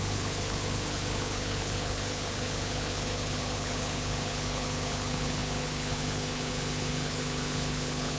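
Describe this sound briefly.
Steady hum made of several fixed tones, over an even hiss, with nothing else heard: the noise floor of a silent film's transfer.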